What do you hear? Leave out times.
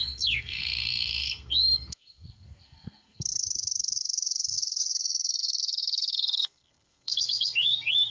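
Birdsong: long whistled notes sliding slowly downward, alternating with fast trills of repeated chirps, in several phrases broken by short pauses.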